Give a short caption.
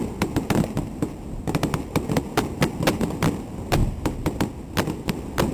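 Aerial fireworks going off overhead.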